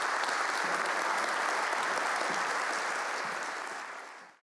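A large audience applauding, a dense steady clapping that fades out and then cuts off to silence near the end.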